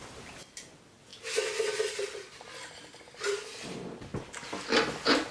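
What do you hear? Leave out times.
Ice being crunched between the teeth close to the microphone: clusters of sharp crunches with short pauses between them.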